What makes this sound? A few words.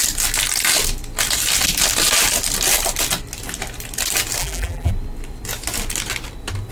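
card pack wrapper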